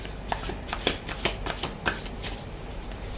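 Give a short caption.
A tarot deck being shuffled by hand: faint, scattered card flicks and slaps.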